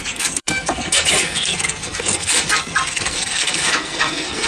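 Metal tools clinking and knocking against a truck alternator's parts during hand repair: a string of sharp clicks and taps, some with a short metallic ring.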